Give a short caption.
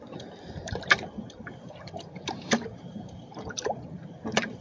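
Water lapping and slapping against a boat's hull.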